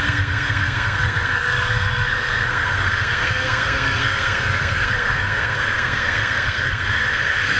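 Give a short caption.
1981 Arctic Cat El Tigre 6000's 500cc two-stroke engine running flat out, holding a high steady note that sags in pitch several times and climbs back, over a constant rush of wind and track rumble.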